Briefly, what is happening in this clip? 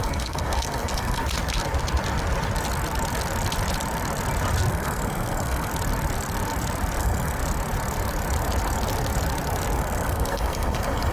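Bicycle ridden along a paved path, heard from a handlebar-mounted camera: steady rolling and riding noise with a faint steady tone, and a few sharp clicks.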